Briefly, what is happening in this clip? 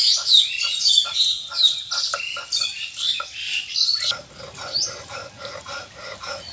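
Knife slicing okra on a wooden chopping board.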